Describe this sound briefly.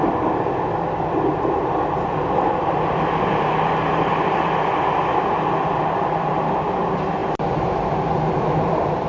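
Jakarta MRT train running, heard from inside the passenger car: a steady rumble of wheels on rail with a constant low hum.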